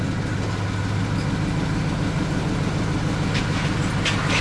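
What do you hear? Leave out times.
A vehicle engine idling steadily with a low hum.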